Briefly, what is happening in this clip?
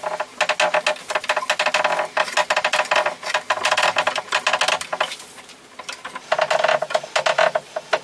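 Wooden scissor lifting table being cranked up by hand, its crank turning the threaded rod that drives the transport block, giving a fast run of mechanical clicks and rattles. The clicking comes in two long spells with a short break between them.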